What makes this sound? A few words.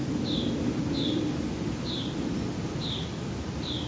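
bird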